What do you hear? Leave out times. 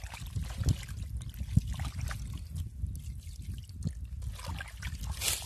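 Water trickling from a glass bottle into a steel pot while hands wash raw chicken pieces in it, with soft splashes and knocks against the pot. A steady low rumble runs underneath.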